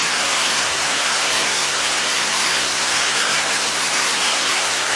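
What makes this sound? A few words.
rocket engine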